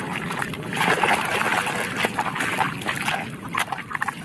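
Muddy puddle water splashing and sloshing as a hand swishes a plastic toy vehicle through it. The splashing is strongest from about a second in to about two and a half seconds, and eases off near the end.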